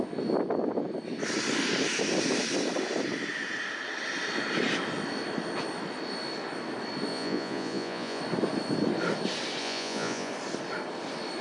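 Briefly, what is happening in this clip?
D&SNG narrow-gauge steam locomotive No. 493 standing at work, with a steady high whine over a pulsing mechanical sound.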